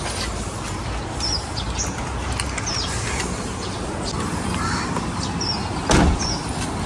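Low steady background rumble with a few faint, short high chirps, broken by one sharp knock about six seconds in.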